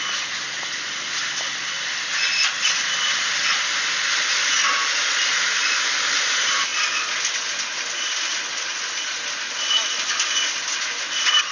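Wool-processing machine running, with a steady loud rush of air and tumbling fibres and a few light clatters.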